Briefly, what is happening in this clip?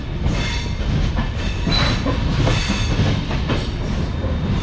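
Indian Railways passenger train running on the track: a steady rumble of the coaches with an irregular clatter of wheel clicks over the rail joints, as the train comes into Thiruvananthapuram Central.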